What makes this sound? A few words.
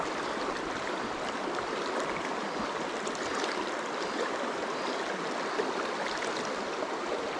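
stream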